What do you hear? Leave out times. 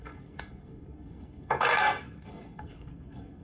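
Metal kitchen knife knocking and scraping against a wire cooling rack and metal baking tray as honeycomb is cut.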